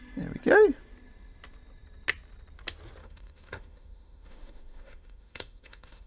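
Hard plastic clicks, taps and light knocks as the top case of a Sanyo RM-5750 clock radio is worked down onto its base and its tabs. About half a second in there is a brief, louder pitched sound that rises and falls.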